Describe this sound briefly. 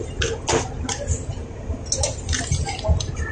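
Scattered light clicks and taps of a metal spoon, jars and bottles being handled while spices and oil go into a small metal mixing tin.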